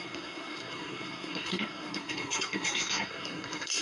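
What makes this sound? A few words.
spatula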